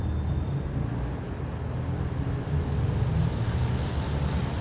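Street noise from traffic: a steady low rumble with a hiss that swells about two and a half seconds in, cut off abruptly near the end.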